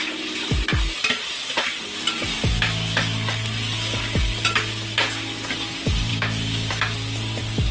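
Food stir-frying in a pan: a steady sizzle, with a spatula clicking and scraping against the pan again and again as it is stirred.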